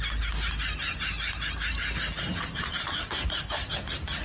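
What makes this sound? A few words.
dog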